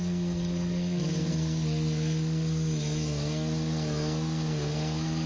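Outboard motor of a wooden local speedboat running at speed, its pitch stepping down a little about a second in and then wavering slightly.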